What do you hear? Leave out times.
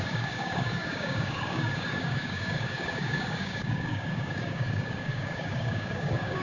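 Steady machine noise with a low rumble and a constant high-pitched whine, holding even without any distinct knock or event.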